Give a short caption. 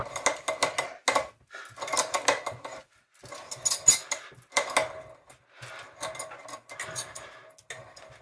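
Hand-turned T-handle tap wrench cutting threads in metal held in a bench vise.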